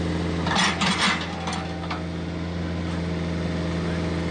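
Komatsu PC45MR mini excavator's diesel engine running at a steady pitch while digging, with a short scraping rattle about a second in as the bucket works the soil, followed by a couple of faint clicks.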